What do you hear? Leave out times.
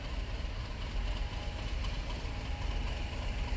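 GB Railfreight Class 50 diesel locomotive with its English Electric 16-cylinder engine, running slowly in at the head of a rake of coaches.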